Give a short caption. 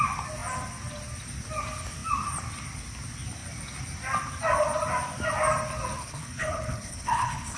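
Beagles baying faintly in the distance on a rabbit chase: clusters of short, quick barks that come and go.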